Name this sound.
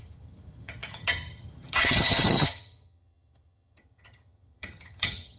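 impact wrench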